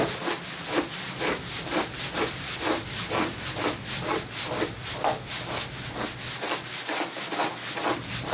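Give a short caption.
A dog brush dragged through a long-haired dog's coat, a soft rubbing rasp with each stroke.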